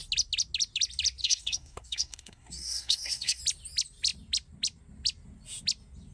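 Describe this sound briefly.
Bar-winged prinia (ciblek) singing in a cage: rapid strings of sharp, high chirps.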